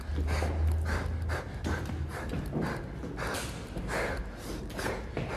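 A man breathing hard and panting, with short noisy breaths in and out repeating about one to two times a second.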